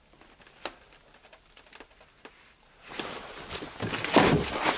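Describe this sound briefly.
A few faint clicks from a hydraulic floor jack as its handle is worked.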